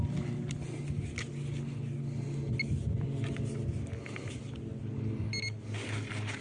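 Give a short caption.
Digging out a metal detector target by hand: a metal tool scraping and clinking in stony soil.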